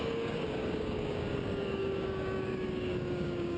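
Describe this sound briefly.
Motorcycle engine running hard on a race track, its note climbing and falling as the rider works the throttle through the corners. Heavy wind rush on the bike-mounted camera's microphone.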